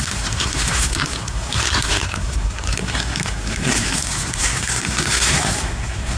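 Dry leaves, twigs and nest material rustling and crackling in irregular soft bursts as they are moved by hand to cover a rabbit nest.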